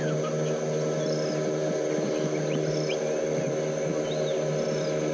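A steady low drone made of several even tones, with scattered short bird chirps over it.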